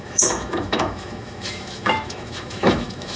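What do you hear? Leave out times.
Metal clinks and knocks of brake parts being handled: a caliper bracket and brake rotor being fitted onto a car's rear axle hub.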